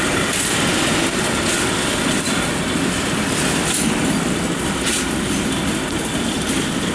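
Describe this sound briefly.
SM42 diesel shunting locomotive running as it hauls a short string of open freight wagons away, its engine sound slowly fading. A few sharp clicks from the wheels and wagons on the track come through it.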